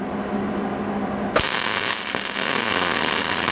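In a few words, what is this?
welder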